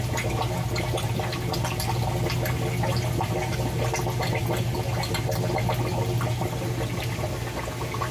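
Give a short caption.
Aquarium water trickling and splashing.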